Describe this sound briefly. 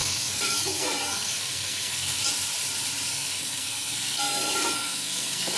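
Potatoes, tomatoes and spices sizzling in hot oil in a metal pot, with a slotted metal spoon stirring, scraping and clinking against the pot's sides and bottom.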